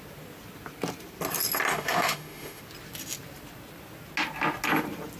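Small metal audio adapters (quarter-inch jack and RCA adapters) clinking and clicking as they are handled and set down on a table. A cluster of clinks comes about one and a half seconds in, and a few more near the end.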